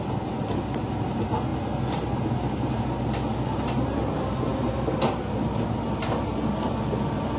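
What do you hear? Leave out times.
XCMG XE700D crawler excavator travelling: a steady heavy diesel engine rumble with irregular clanks and knocks from its steel tracks.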